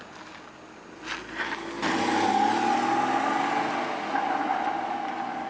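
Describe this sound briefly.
Porsche Cayman sports car's engine pulling away.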